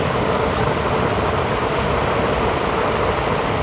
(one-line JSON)
{"title": "Stadtgarten, Essen, Deutschland - essen, stadtgarten, lake fountain", "date": "2014-04-14 18:30:00", "description": "Im Stadtgarten an einem kleinen Teich. Der Klang der Wasserfontäne.\nIm Hintergrund ein singender Obdachloser. Ein Wasservogel chirpt in kurzen Impulsen.\nIn the city garden at a small lake. The sound of the fountain. In the background a homeless singing.\nProjekt - Stadtklang//: Hörorte - topographic field recordings and social ambiences", "latitude": "51.44", "longitude": "7.01", "altitude": "104", "timezone": "Europe/Berlin"}